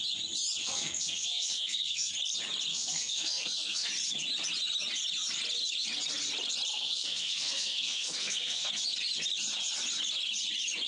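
A large flock of caged budgerigars chattering and chirping without pause, a dense, high-pitched twittering.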